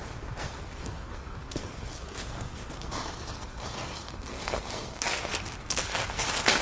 Sound effects > Human sounds and actions
walking very slow
Very slow walking in the forest
forest, slow, walk, walking